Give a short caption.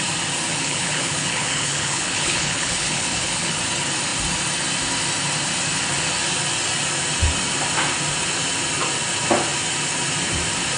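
Tap water running steadily into a sink, an even hiss.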